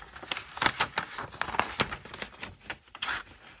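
The blade of a Tactile Knife Co Rockwall pocket knife cutting through a sheet of printer paper, a ragged run of crackling, scratchy snags with a short lull near the end. The edge is not super sharp and catches on the paper instead of slicing cleanly.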